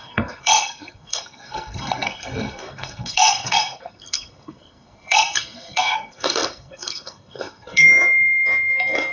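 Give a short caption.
Knife and fork clinking and scraping on ceramic plates with chewing, in short irregular clicks.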